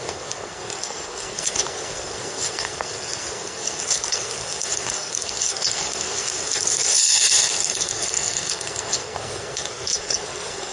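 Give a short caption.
Small wood-burning camp stove crackling under a metal cooking pot, with scattered sharp clicks and the odd clink or scrape of the pot.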